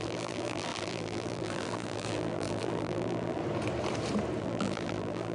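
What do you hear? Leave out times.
Plastic packaging crinkling and light clicks and knocks as the mini washer's plastic housing and power cord are handled, over a steady room hum.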